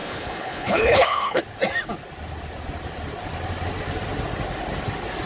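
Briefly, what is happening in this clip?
Car driving slowly, its engine and road noise a steady low hum.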